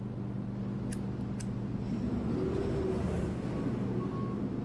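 Steady hum of electric shop fans, with two sharp clicks about a second in from a disposable lighter being struck to melt the cut end of nylon starter rope.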